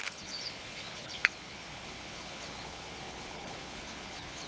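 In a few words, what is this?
outdoor ambience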